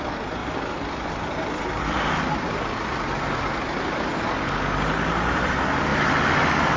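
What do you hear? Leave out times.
Road traffic noise.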